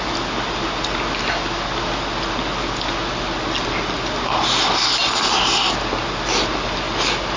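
Chopsticks clicking lightly against a ceramic rice bowl while eating, then a louder stretch of about a second and a half a little past halfway as rice is shoveled from the bowl into the mouth with chopsticks, followed by two short scrapes.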